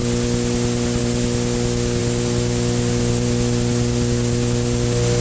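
Steady electrical mains hum, a stack of even tones, over a faint hiss.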